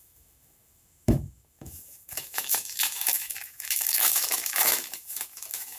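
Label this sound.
card pack wrapper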